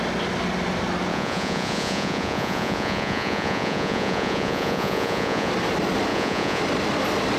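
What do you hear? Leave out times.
Taiwan Railway blue ordinary-class coaches of a parcel train rolling through an underground station platform.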